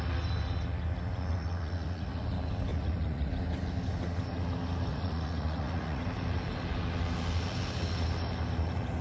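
Joyance 16L agricultural sprayer-spreader drone's rotors humming steadily in flight, an even low hum with no break.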